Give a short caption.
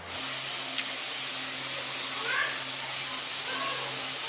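A few light clicks as the weight is set on a pressure cooker's vent.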